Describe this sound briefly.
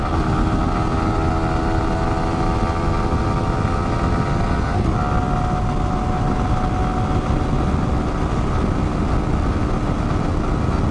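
A Yamaha R15 single-cylinder engine running steadily at cruising speed, heard from the rider's seat over a heavy low rumble of wind on the microphone.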